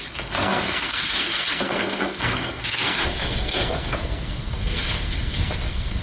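Knocks and clatter from a metal cupboard being opened and things handled inside it, the loudest knock about three seconds in. A low steady hum comes in about two and a half seconds in.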